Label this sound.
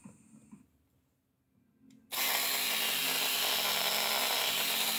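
electric shaver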